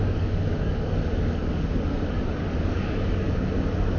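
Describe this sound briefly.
Steady low rumble of indoor shopping-mall ambience: a constant drone with no distinct events.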